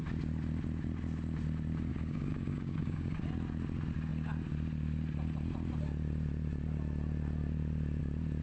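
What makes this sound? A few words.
motorcycle engine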